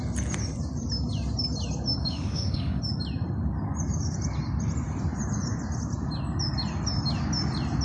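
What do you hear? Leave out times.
A chorus of small birds chirping in quick, high series, going on throughout with many overlapping calls, over a steady low background rumble.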